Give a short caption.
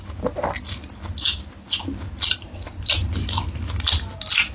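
A person chewing mouthfuls of hand-eaten rice, dal and vegetables close to the microphone, with many irregular wet smacks and clicks of the mouth. A steady low hum runs underneath.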